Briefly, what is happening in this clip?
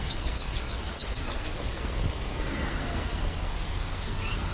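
A bird calling over a low, steady wind rumble.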